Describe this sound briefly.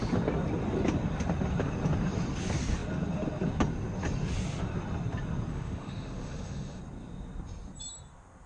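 Blackpool Boat tram 606 rolling on the rails with scattered wheel clicks over joints.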